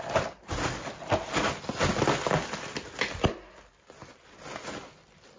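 Clear plastic bags of squeeze tubes crinkling and rustling as they are handled and shaken, a quick run of sharp crackles that thins out about halfway through.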